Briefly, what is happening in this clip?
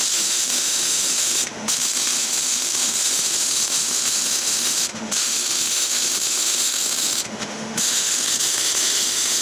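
MIG welder laying a series of beads on a steel cross-member.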